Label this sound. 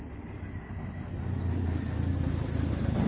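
rooster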